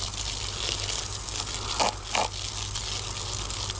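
Garden hose spray nozzle running a steady stream of water that splashes into the soil of a potted tomato plant.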